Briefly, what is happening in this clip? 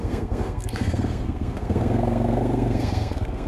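Honda dual-sport motorcycle engine running throughout.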